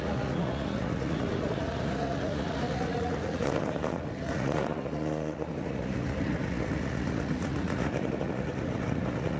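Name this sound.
car engine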